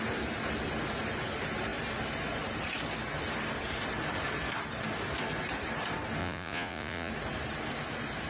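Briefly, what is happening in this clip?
YC900 wire mesh sleeve knitting machine running with a steady mechanical noise.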